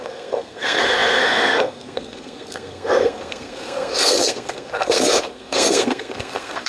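A person slurping and chewing thick stir-fried udon noodles. There is a long noisy draw about half a second in, then several short slurps.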